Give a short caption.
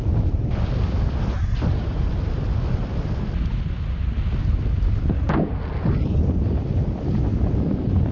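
Wind rushing over an action camera's microphone during a paraglider flight: a loud, steady low rumble that swells and eases with the gusts.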